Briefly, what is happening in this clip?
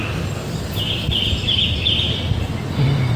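Outdoor background noise.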